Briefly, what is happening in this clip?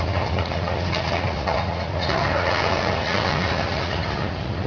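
Caterpillar UHD high-reach demolition excavator working: its diesel engine runs steadily under a dense crunching and clatter of concrete being broken up.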